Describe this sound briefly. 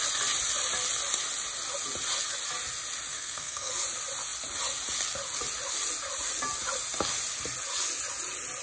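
Sliced onions and tomatoes frying in a nonstick pan, sizzling.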